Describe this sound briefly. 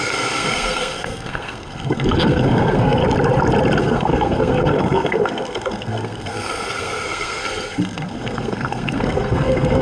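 Scuba diver breathing through a regulator.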